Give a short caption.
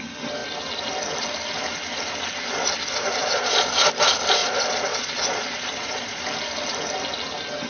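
Toilet flushing, water rushing and swirling down the bowl with a load of cheese popcorn.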